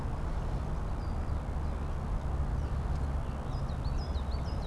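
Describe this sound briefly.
Steady low rush of river water.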